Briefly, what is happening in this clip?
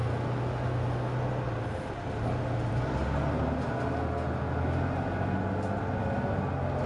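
A 2002 Neoplan AN440LF transit bus's Cummins ISL inline-six diesel and Allison B400R automatic transmission running under way, heard from inside the passenger cabin.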